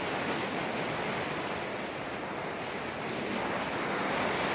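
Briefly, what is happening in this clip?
Rushing wind noise of airflow over the microphone of a camera riding on a Volantex Phoenix 1600 glider, swelling and easing. The motor is off and the glider is gliding.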